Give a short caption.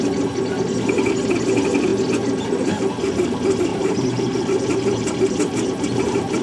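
Large-format 3D printer at work: the stepper motors driving the print head and gantry make a steady mechanical whir and buzz.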